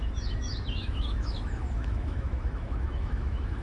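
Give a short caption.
A distant emergency-vehicle siren.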